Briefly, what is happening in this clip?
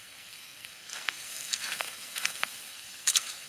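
A knife blade cracking and scraping through a baked salt crust on a baking tray.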